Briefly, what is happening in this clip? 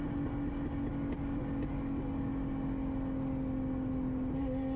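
Toyota Mark II (JZX110) engine heard from inside the cabin on the move.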